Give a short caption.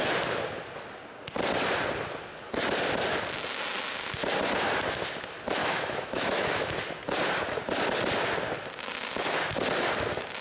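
Fireworks display: aerial shells bursting in quick succession, a dense run of sharp bangs and crackling with hardly a pause.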